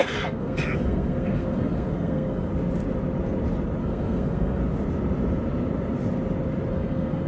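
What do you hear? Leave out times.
Steady road and engine noise heard from inside a moving car's cabin.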